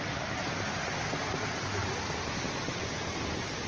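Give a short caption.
Storm runoff after a heavy downpour pouring over a concrete planter ledge and rushing across flooded pavement: a steady, even rush of water.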